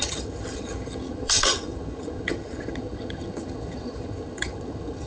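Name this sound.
lasagna noodles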